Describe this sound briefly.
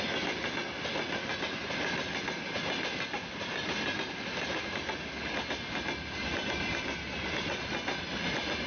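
Freight train rolling past, its wagon wheels clicking rapidly over the rail joints, with a steady high-pitched squeal over the rumble.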